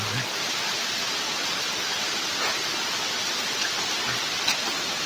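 Heavy rain falling: a steady, even rush with a few faint knocks.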